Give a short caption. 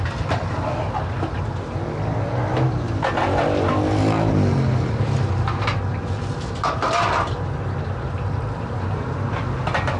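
A steady low rumble with scattered clinks and knocks.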